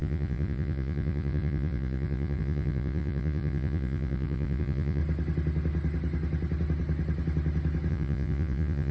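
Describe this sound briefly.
Honda CBR250R's 250 cc single-cylinder engine idling steadily at about 2,000 rpm in neutral.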